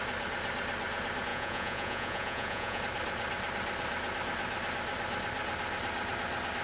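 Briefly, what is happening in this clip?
Lister JP4 four-cylinder diesel engine running steadily at its governed speed just after its first start since being repaired, driving the generator's alternator. The running note holds level.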